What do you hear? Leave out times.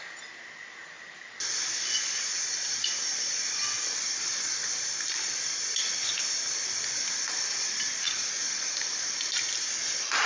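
Kitchen dish sounds.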